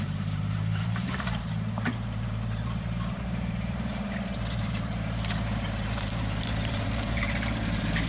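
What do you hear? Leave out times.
Polaris Ranger Diesel UTV on rubber tracks driving: a steady diesel engine drone with clicks and rattles from the tracks.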